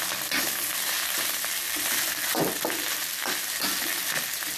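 Fried rice sizzling in a hot wok as it is stir-fried with a metal ladle. The ladle clinks and scrapes against the wok several times, about once a second.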